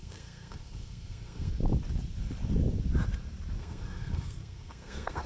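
Footsteps on a gravel dirt trail, with wind rumbling on the microphone and a few louder knocks about one and a half and two and a half seconds in.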